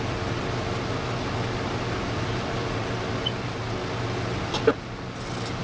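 Steady background noise with a low hum, and one brief sharp sound about four and a half seconds in.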